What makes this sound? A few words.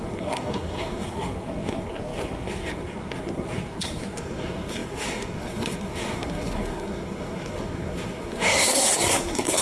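noodle slurping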